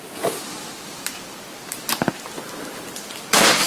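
Cardboard box and packaging being handled: a few faint clicks, then a short, louder scraping rustle about three and a half seconds in.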